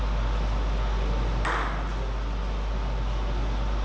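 A plastic table tennis ball bouncing once, about one and a half seconds in: a sharp tick with a short ringing tail. A steady electrical hum runs underneath.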